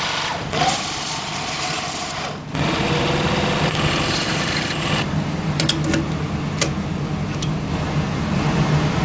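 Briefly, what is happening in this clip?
Small metal lathe running and turning brass round stock, stopping briefly several times, with the motor's whine rising in pitch each time it starts again.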